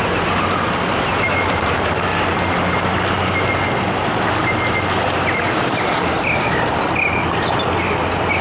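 A steady low engine hum, with a few short bird chirps, two near the start and several more near the end.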